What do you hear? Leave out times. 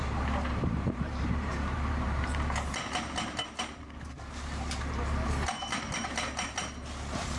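Heavy machinery at a demolition site: a steady low engine rumble.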